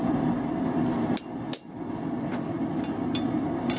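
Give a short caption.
Hand hammer tapping a hot chisel held against red-hot steel on an anvil, cutting the vein lines into a forged steel feather. It strikes in quick runs of blows with a few short pauses.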